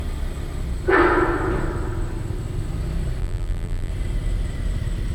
八斗子海濱公園, Zhongzheng District, Keelung City - Underground culvert
Traffic Sound, Underground culvert, frog sound
Zhongzheng District, 八斗子海濱公園步道, 2 August 2016, ~17:00